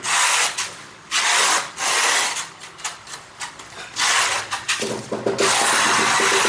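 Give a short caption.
Steel notched trowel scraping and combing a bed of cement tile mortar on a concrete floor, in repeated sweeping strokes with short gaps between them.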